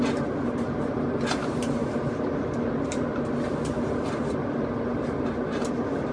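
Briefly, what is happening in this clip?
Steady low hum of room noise, with scattered faint clicks and rustles as a flat iron is clamped and drawn through hair.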